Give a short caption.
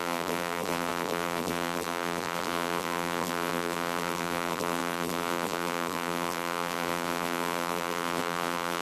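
Steady rushing noise of flowing river water.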